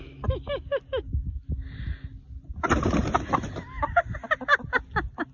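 Domestic chickens clucking, then a sudden loud burst of squawking and cackling about three seconds in, the alarm calls of hens frightened by a kitten.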